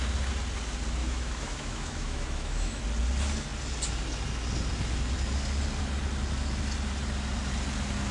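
Heavy diesel engines running steadily: the Scania 164 tipper truck's V8 close by and a Volvo L70F wheel loader working gravel. A brief hiss with a sharp click about three and a half seconds in.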